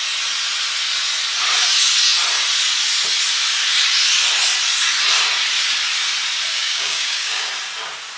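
Steady hiss of escaping steam from an approaching Rx-class steam locomotive, growing a little louder about one and a half seconds in.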